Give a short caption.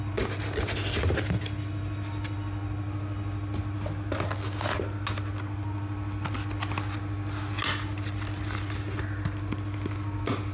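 Hands unpacking a cardboard box with foam packing: scraping and rustling of foam and cardboard, broken by scattered sharp clicks and knocks.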